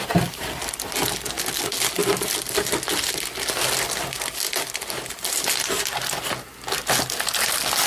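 Clear plastic wrapping crinkling and rustling as a flat TV antenna sealed in it is handled and lifted out of its cardboard box. The sound is a run of irregular crackles, with a brief lull about six and a half seconds in.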